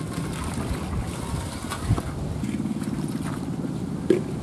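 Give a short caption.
Peeled manioc (cassava) chunks being washed by hand in a clay pot of water.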